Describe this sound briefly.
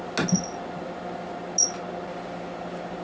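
Cats playing under a wooden chair with a string toy.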